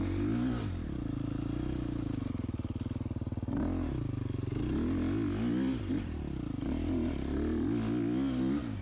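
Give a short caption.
Dirt bike engine ridden hard through an enduro trail, its revs rising and falling over and over as the throttle is worked, with clatter and scraping over the top.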